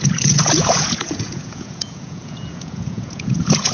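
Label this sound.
fish splash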